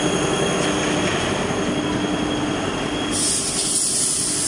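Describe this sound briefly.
Steady factory machinery noise with a low hum and a faint steady tone.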